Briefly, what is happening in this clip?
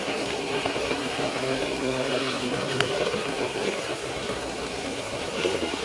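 2001 Triumph TT600 inline-four motorcycle engine running at low road speed.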